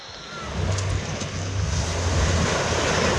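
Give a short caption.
Sea waves washing up over the camera at the water's edge, loud splashing and fizzing foam.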